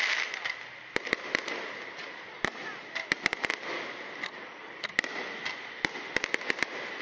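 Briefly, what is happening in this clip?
Aerial firework shells bursting overhead in quick succession: many sharp bangs.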